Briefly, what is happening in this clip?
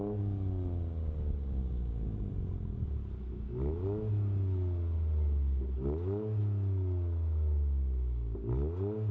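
Toyota GR Yaris's 1.6-litre turbocharged three-cylinder engine heard through a Cobra Sport 3-inch non-resonated GPF-back exhaust with a rear silencer. It idles steadily just after start-up.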